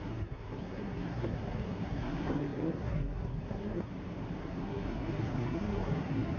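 Storm surf and wind: heavy, muddy seas surging into a small harbour and washing over the shore, stirred up by a passing typhoon, with gusty wind buffeting the microphone. It makes a steady, unbroken rush.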